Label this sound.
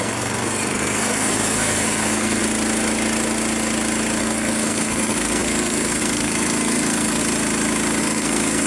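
band sawmill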